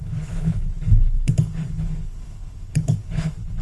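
A computer mouse clicking a few times, in quick pairs about one and a half and three seconds in, over a steady low hum.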